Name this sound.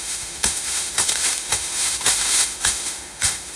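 chopping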